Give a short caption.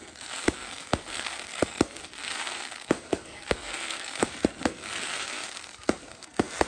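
Aerial fireworks display: shells bursting in quick succession, a dense run of sharp bangs with crackling between them.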